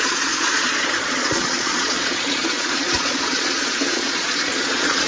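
A mountain creek flowing with a steady rush of water, with a few soft low thumps.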